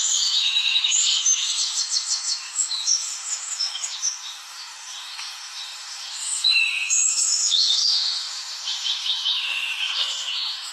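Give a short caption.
Songbirds singing on a nature-sound recording.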